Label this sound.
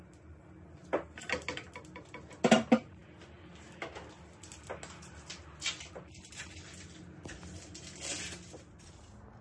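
kitchen utensils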